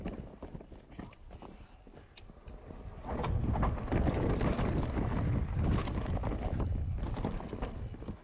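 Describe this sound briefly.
Mountain bike descending a dirt forest trail at speed: wind rushing on the microphone, with tyre rumble and the knocks and rattles of the bike over the ground.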